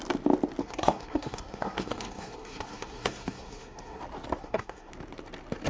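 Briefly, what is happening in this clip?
Crinkling and rustling of football trading card packaging being handled and opened.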